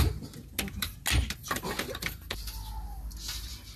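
Small hatchet splitting kindling: a run of sharp wooden knocks in the first two seconds or so, the loudest just over a second in, then quieter.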